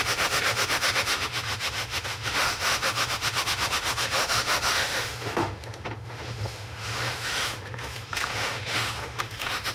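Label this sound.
dish scrubbing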